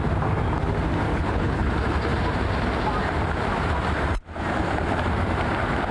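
Steady loud rushing noise of jet aircraft engines at an airport, with a brief dropout about four seconds in.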